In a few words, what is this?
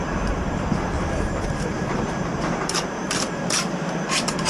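trowel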